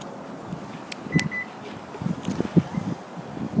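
Two short high beeps from a 2018 Kia Optima answering a press of its key fob, about one and a half seconds in, with a faint click just before. A few soft low thumps follow.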